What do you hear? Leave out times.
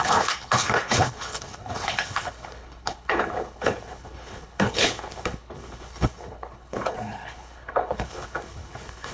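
Disposable aluminium foil pan crinkling and rustling as gloved hands pack seasoning and vegetables around a whole fish, with irregular crackles, scrapes and a few sharper knocks against the foil.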